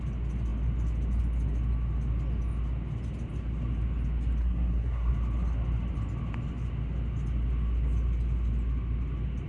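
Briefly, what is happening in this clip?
Inside the cabin of a JR 281 series Haruka limited express train running at speed.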